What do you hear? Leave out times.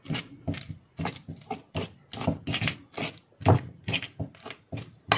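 Metal fork mashing bananas in a glass bowl, its tines knocking and clinking on the glass.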